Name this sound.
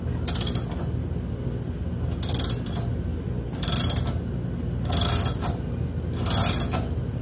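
ratchet wrench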